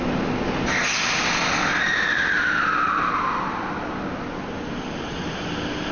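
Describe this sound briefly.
Tokyo Metro Tōzai Line electric commuter train running through the station with a steady rumble.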